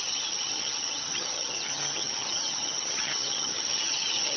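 Steady high-pitched insect drone with many short bird chirps scattered through it.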